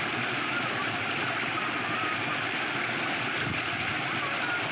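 Muddy irrigation water rushing in a steady turbulent gush along a brick-lined earthen channel, past the mouth of a concrete pipe that it is filling before flowing on through it.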